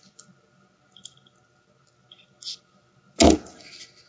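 A dollop of soft cheese dropped from a wooden spoon into a plastic cup, landing with one short thud about three and a half seconds in, after a couple of faint clicks.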